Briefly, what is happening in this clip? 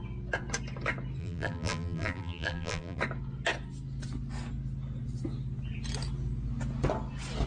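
Transmission jack being worked to raise a heavy-truck transmission into place.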